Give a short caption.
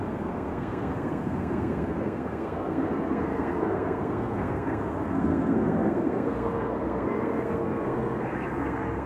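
Boeing 747-400 freighter's four jet engines as it climbs out after takeoff.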